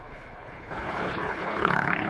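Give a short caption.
A motor vehicle passing on the road.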